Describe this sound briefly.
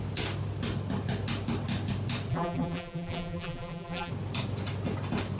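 Stiff round stencil brush dabbing and scrubbing paste onto small resin flowers on a tabletop.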